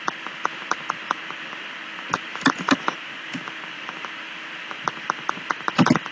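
Computer mouse clicks and keyboard key presses: a string of irregularly spaced sharp clicks, with a pause in the middle and a quick flurry near the end, over a faint hiss.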